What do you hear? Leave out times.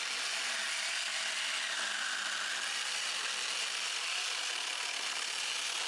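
Alloyman 6-inch 20-volt cordless mini chainsaw cutting steadily through a thick hardwood log on a fresh battery.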